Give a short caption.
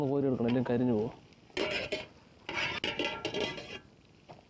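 A metal strainer scraping and clinking against an aluminium pot as fried cashews are scooped out of hot ghee and tipped onto a plastic plate, in two clattering bursts with a light sizzle.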